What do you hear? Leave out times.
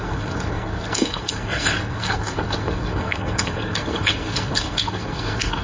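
Close-miked eating: crisp bites and crunchy chewing of a small green pumpkin, a scattered run of short sharp crunches and clicks over a low steady hum.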